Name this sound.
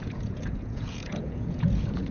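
canoe paddle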